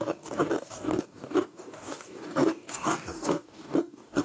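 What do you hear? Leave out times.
Biting and crunching into a frosty lump of crushed ice, heard close up.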